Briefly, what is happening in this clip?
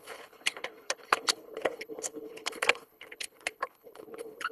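Light tapping, clicking and rustling of small objects and packaging being picked up and set down on a desk, at irregular intervals, over a faint steady hum.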